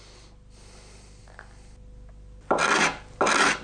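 Two short strokes of a hand tool scraping across wood near the end, smoothing the glued back of a wooden instrument body flush with its sides.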